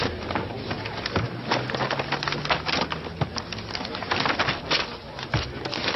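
Paper rustling as sheets in stacks of manila case files are flipped through quickly: a fast, irregular run of crisp flicks and rustles.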